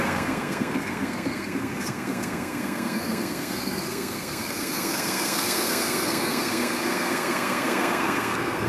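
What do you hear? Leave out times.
Škoda 21Tr trolleybuses driving slowly past, their electric drive humming over a steady rumble of tyres and traffic.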